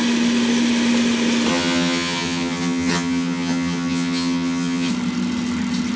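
Countertop air fryer running: a steady fan hum, with a sharp click about three seconds in.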